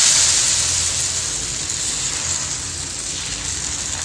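Thin sabudana and sama-rice dosa batter sizzling on a very hot flat tawa over high flame: a steady hiss, loudest at first and slowly dying down as the batter sets and bubbles into a lacy layer.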